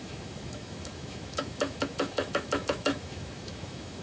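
A quick, even run of about nine light clicks, a little over a second long, from handling a small ink bottle with a fine applicator tip while dotting ink onto paper.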